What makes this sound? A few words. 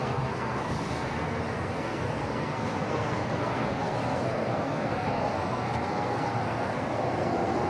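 electric motorbike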